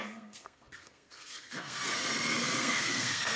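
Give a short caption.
Light handling clicks.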